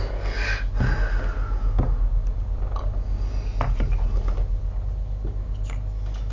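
A steady low hum with scattered light clicks and rustles of small tools being handled at a microsoldering bench.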